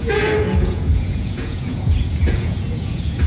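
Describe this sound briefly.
Uneven low rumble of background noise in a cattle shed.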